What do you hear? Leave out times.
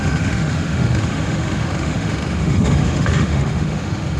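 Inside a Solaris Trolino 12 trolleybus on the move.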